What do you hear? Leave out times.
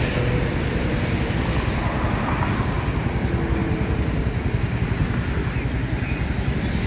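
Steady low rumble of road traffic.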